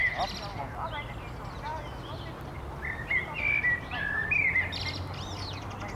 Parkstraße, Bad Berka, Deutschland - A blackbird in Spring 2021
A binaural recording. Headphones recommended for best listening experience.
At a Klinikum where a blackbird was taped in its full acoustic element.
Recording technology: Soundman OKM, Zoom F4.
Thüringen, Deutschland